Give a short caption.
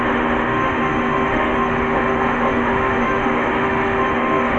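Household vacuum cleaner running steadily, its airflow spinning the two blade rows of a 3D-printed propfan engine model: an even hum with several held tones.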